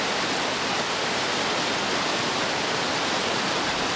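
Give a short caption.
Whitewater river rapids rushing steadily, a constant dense noise of churning water.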